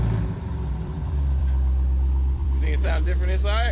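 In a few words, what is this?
car exhaust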